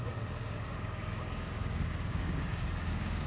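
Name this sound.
car engine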